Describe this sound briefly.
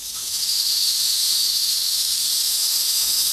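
Rattlesnakes buzzing their tail rattles, the defensive warning.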